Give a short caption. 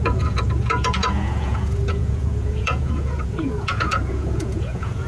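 Irregular sharp metallic clicks and taps, some in quick clusters, as a new front stabilizer link is worked into place by hand on a Suzuki APV's suspension, over a steady low hum.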